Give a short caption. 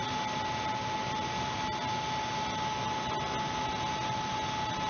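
Mi-35M attack helicopter's turboshaft engines and rotors in flight, heard from on board: a steady loud rushing noise with a high whine held at one pitch throughout.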